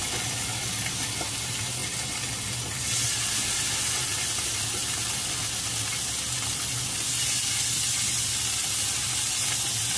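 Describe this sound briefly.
Raw pork belly slices sizzling in a hot nonstick frying pan.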